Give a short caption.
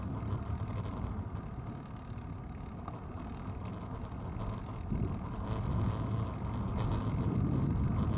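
Wind and road rumble picked up by a handlebar-mounted action camera on a moving bicycle.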